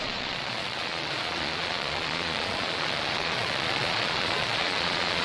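Steady rushing noise of a waterfall, a cascade of the Iguazú Falls pouring into its pool, growing slightly louder.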